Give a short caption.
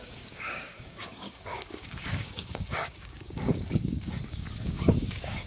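Dogs moving about close to the microphone.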